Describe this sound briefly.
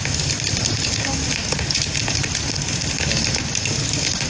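Fire burning in a ger's metal stove, crackling with many irregular sharp pops over a steady rush.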